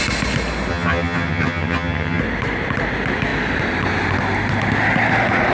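Two basketballs being dribbled hard and low on an outdoor court surface, their bounces overlapping in a quick, uneven patter of several thumps a second.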